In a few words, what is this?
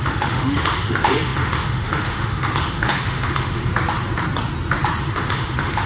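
table tennis ball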